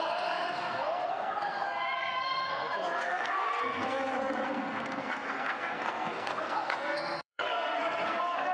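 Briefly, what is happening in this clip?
A basketball bouncing on a court under a loud, steady babble of many overlapping voices.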